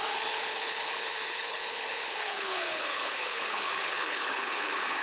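Electric chainsaw running free, not cutting: the motor's whine climbs as it spins up and holds steady, then, a little over two seconds in, falls steadily in pitch as the saw winds down, with the chain rattling throughout.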